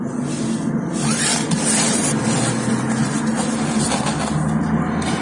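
Low, steady car-cabin hum, with a brief crackling rustle about one and a half seconds in as a crusty bread loaf is handled.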